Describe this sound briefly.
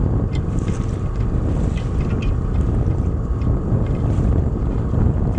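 Wind buffeting the microphone over the steady drone of a small outboard motor running at trolling speed, with a few faint clicks.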